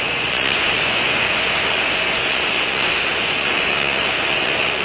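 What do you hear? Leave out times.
Steady background hiss with a low hum; no distinct sounds stand out.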